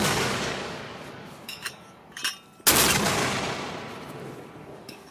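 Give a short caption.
Mortar firing in rapid succession.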